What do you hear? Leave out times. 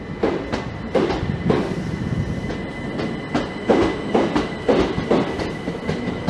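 Passenger multiple-unit train running along the platform.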